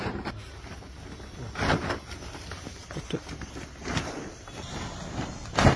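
Plastic tarpaulin rustling and crackling in irregular bursts as its edges are lifted and tugged, with the loudest burst near the end.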